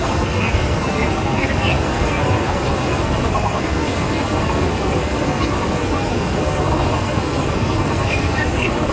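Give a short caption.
Steady low rushing of wind, with small birds giving short high chirps.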